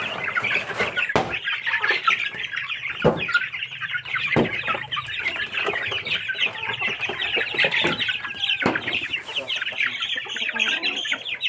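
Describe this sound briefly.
A flock of Barred Plymouth Rock chickens feeding: many chicks peeping continuously in a high chorus.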